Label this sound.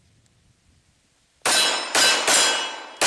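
handgun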